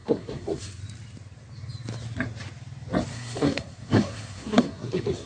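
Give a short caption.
Pigs grunting.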